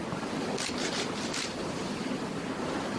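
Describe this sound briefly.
Indistinct murmur of a roomful of people at table, with camera shutters clicking.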